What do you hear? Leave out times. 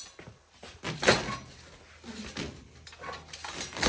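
Steel tine weeder toolbar being handled and shifted on a wooden workbench: a series of separate knocks and light metal clatter.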